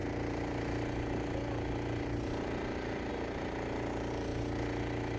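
Small outboard motor running steadily at cruising speed, pushing the wooden boat along.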